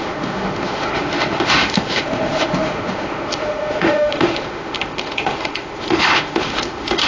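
Fingers pressing and stretching very wet, oiled focaccia dough across a parchment-lined baking tray: irregular soft squelches and taps, with one sharper tap about three and a half seconds in.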